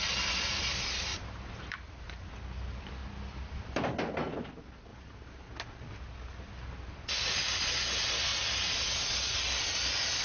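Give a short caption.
Aerosol can of brake cleaner spraying onto a drum brake assembly with a steady loud hiss.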